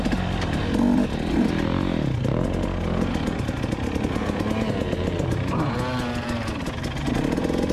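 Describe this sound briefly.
Dirt bike engine running hard through sandy ruts, the throttle opening and closing.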